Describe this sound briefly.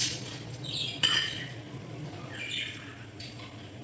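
A caged pet bird chirping in short, repeated calls, mixed with a metal spoon and fork clinking against a plate.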